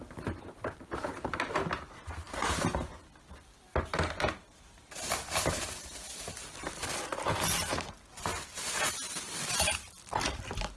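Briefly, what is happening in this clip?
A cordless drill-driver being readied, with several short, irregular spurts of noise and clicks and knocks of handling.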